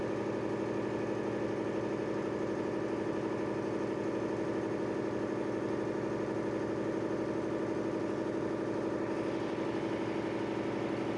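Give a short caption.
Maruti 7.5 HP piston air compressor on a 500-litre tank running steadily, its electric motor driving the finned cylinder pump with an even mechanical hum and clatter.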